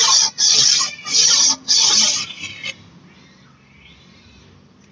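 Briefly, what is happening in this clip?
Golok (machete) blade stroked back and forth across a Panda-brand combination whetstone.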